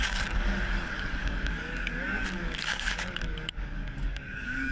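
Ski-Doo snowmobile engine running at racing speed, its pitch rising and falling a little with the throttle, under heavy wind rush on the microphone. Scattered ticks and a sharp knock toward the end.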